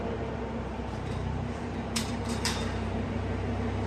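A steady low engine or machine hum, with two short sharp knocks about two seconds in.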